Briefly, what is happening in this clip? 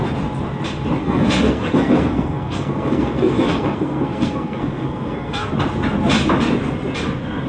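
JR East 701 series electric train (KuMoHa 701-30) running, heard from inside its leading car: a steady rumble of wheels on rail with scattered clicks over rail joints.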